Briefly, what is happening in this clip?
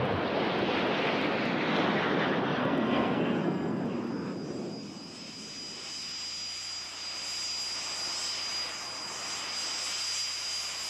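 Alpha Jets passing overhead.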